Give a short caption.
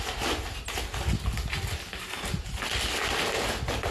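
Paper parcel wrapping and a taped cardboard box being torn open and crumpled by hand: a long run of irregular rustling, crinkling and tearing, in uneven bursts.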